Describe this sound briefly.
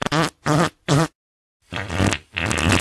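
Short bursts of a woman's wordless, wavering vocal sounds.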